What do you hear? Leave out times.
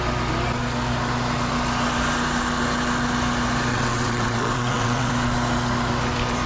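A motor or engine running at a steady, unchanging low hum, with a few faint clicks over it.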